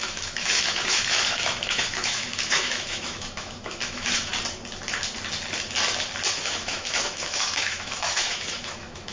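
Plastic lollipop wrapper crinkling as it is unwrapped by hand, a dense irregular run of small crackles that eases off near the end.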